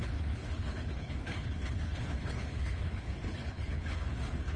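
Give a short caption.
Freight train of open-top gondola wagons rolling past: a steady low rumble with wheels clicking over the rail joints.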